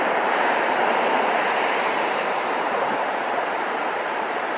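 Street traffic: the even rushing hiss of a car passing on the road, fading slowly as it moves away.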